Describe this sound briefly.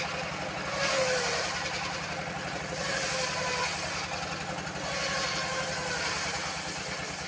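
Diesel-driven circular sawmill ripping a teak log: the engine runs steadily while the blade cuts.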